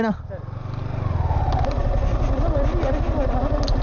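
Yamaha R15 V4's single-cylinder engine pulling away, the revs and loudness climbing about a second in, then running steadily under throttle.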